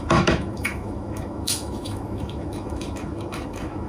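A few sharp clicks and taps from a ceramic mug and a small paper milk carton being handled on a wooden tray, the loudest about a third of a second in, then fainter ticks.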